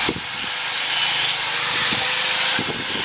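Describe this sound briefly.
Corded electric drill boring pin holes through a wooden knife handle in a series of short runs, stopping and starting, its motor pitch sliding as it speeds up and slows.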